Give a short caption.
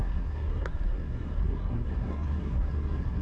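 Toyota Hilux driving: a steady engine running with a low rumble and no change in pace.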